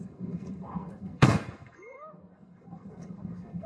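A small black-powder cannon fires once, about one and a half seconds in, with a sharp bang that dies away quickly. Voices of onlookers are heard around it.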